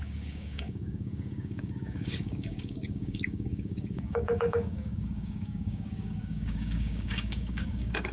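Four quick taps in a row, about a tenth of a second apart, from a wooden spoon knocked against the rim of a cast-iron skillet. A faint low steady background runs underneath.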